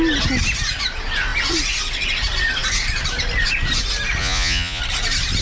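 A cage of cockatiels chirping and squawking, many short high calls overlapping one another, among them the calls of a hand-fed young cockatiel that keeps on calling.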